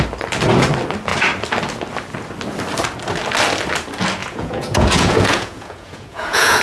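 Indoor handling sounds: a few separate knocks and thumps, the heaviest about half a second in and about four and a half seconds in, and a rustling swish near the end.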